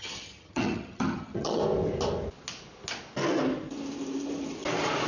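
A string of sharp taps and knocks on hard objects, several with a short ringing tone. From about three and a half seconds in, water runs from a tap into a washbasin with a steady hiss.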